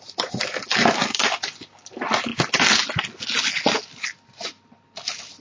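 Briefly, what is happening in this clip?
Sealed trading-card packs and their box wrapping being torn open and crinkled by hand, in irregular bursts of crackling and tearing with short pauses between.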